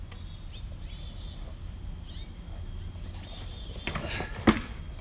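A heavy piece of maple timber shifting and scraping against a stack of tires, ending in one sharp wooden knock a little after four seconds in. A steady high insect drone runs underneath.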